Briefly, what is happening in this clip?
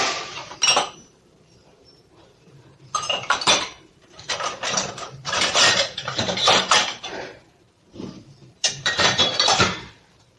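Stainless steel pots, plates and vessels clinking and clattering against each other and the wire racks of a dishwasher as they are handled.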